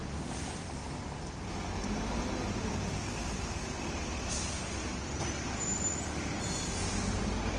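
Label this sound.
bus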